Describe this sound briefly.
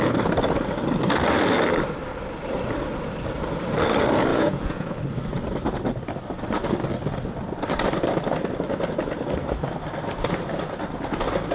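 Longboard wheels rolling over pavement slabs: a continuous rolling rumble broken by frequent clacks as the wheels cross the joints.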